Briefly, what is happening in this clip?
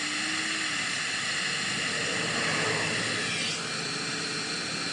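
Electric heat gun running steadily, a whirring fan rush with a steady whine over it, as it shrinks heat-shrink butt connectors on wiring.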